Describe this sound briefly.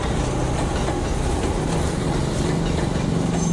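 KRL commuter electric train running past close by: a steady rumble of wheels on rail.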